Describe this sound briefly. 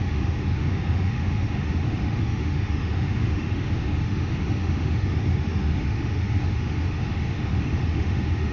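Steady, unchanging low rumble of a vehicle engine.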